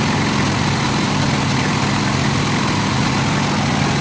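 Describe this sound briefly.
Large band sawmill running steadily, its drive and blade giving a continuous machine hum with a hiss above it.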